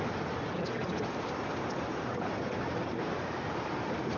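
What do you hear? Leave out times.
A few light clicks and taps of small parts handled by hand, a trim-servo pushrod and its clevis being fitted, over steady background noise.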